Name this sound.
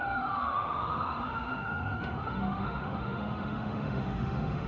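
fire engine siren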